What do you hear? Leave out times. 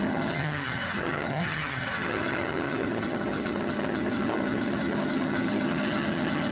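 SUDAM 125cc two-stroke kart engine, bored out to 135cc with twin carburettors, running loud and being blipped by hand.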